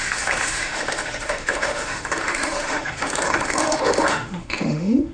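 White vinegar pouring in a steady stream from a plastic jug into a washing machine's plastic detergent dispenser drawer, a splashing trickle that stops about four seconds in. A single sharp thump follows near the end.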